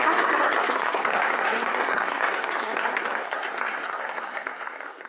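Audience applauding, a dense clapping that fades away toward the end.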